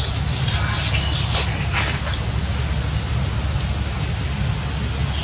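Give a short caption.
Outdoor forest ambience: a steady high insect drone over a low rumble.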